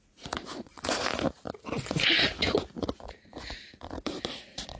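Pet red fox rolling and scuffling in blankets on a bed, the fabric rustling in a string of short crackling noises, loudest about two seconds in.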